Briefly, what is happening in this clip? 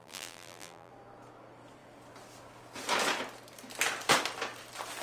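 Irregular clatter and knocks of small items being handled and set down, with longer stretches of rustling and wiping, from cleaning and sorting supplies.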